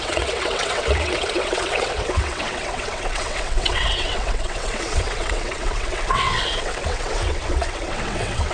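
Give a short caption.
Shallow stream trickling steadily over rocks, with occasional low bumps.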